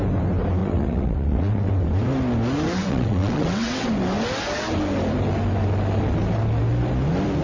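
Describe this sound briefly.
Ferrari sports car engines revving loudly, the pitch swinging up and down again and again.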